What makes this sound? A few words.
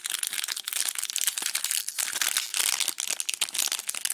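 card pack wrapper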